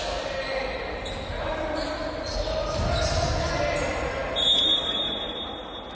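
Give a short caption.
Basketball game in a large, echoing gym: the ball bouncing on the hardwood floor and players and coaches shouting.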